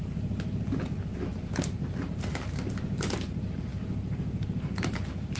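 A person chewing crunchy everything-bagel pretzel chips with the mouth closed: irregular, scattered crunches, with a cluster near the end, over a steady low background hum.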